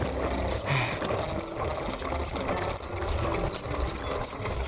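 Geared hand-crank kite-line reel being wound, its gears clicking rapidly as the line is reeled in.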